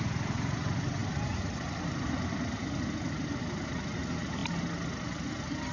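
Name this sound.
vehicle engine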